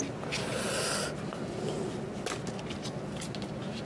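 Hands handling small terry-cloth towels beside a cellophane wrapper: soft rustling and crinkling with scattered sharp clicks, a longer rustle about a second in and the sharpest click about two and a half seconds in.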